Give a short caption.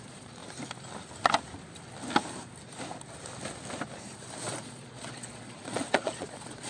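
Plastic litter and tangled fishing line crinkling and rustling as they are pushed into a woven plastic sack.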